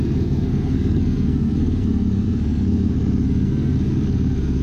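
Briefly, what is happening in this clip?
Yamaha YFZ450R quad's single-cylinder four-stroke engine running at a steady idle, having just fired up after an oil change.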